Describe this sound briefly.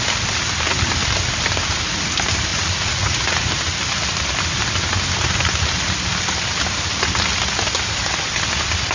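Steady rain falling on the woods, with scattered individual drops hitting close by as sharp ticks.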